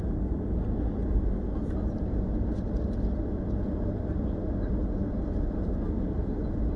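Steady jet engine noise and low rumble of an airliner heard inside the passenger cabin as the plane rolls along the runway.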